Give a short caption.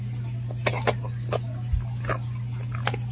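A dog licking and gnawing a frosted dog cookie.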